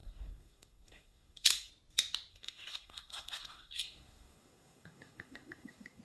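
A drink bottle being opened, with sharp clicks and crackling, then liquid poured from it in quick, evenly spaced glugs near the end.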